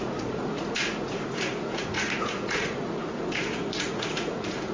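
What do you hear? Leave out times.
Hand-twisted pepper mill grinding peppercorns: a string of short, gritty crunches at irregular intervals.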